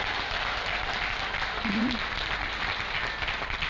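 Audience and onstage finalists applauding, a dense, even patter of many hands clapping, with a brief voice sound about halfway through.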